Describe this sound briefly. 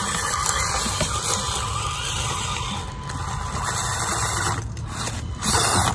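Axial SCX24 micro RC crawler's small brushed electric motor and gearbox whirring in repeated stop-start bursts as it is throttled on and off while crawling over rock.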